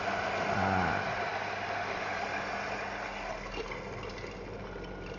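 Maksindo MKS-GRD40A electric coffee grinder running continuously, grinding coffee beans at grind setting 4, a coarse grind, with a steady motor hum under the grinding noise. The grinding gets quieter and thinner from about three and a half seconds in while the motor keeps running.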